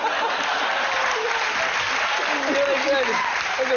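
Studio audience applauding, with laughing voices over the clapping in the second half.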